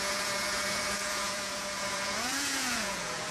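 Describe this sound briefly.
The Quanser 3-DOF helicopter's two motor-driven propellers whine steadily.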